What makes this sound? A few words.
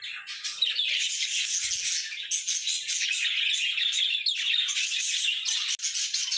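budgie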